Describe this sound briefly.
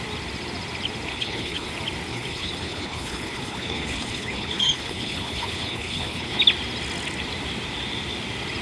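Wild birds calling.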